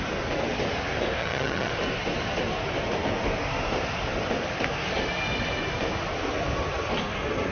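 Shopping mall background noise: a steady, even rumbling hum of the building's air handling and machinery, with faint distant shopper sounds.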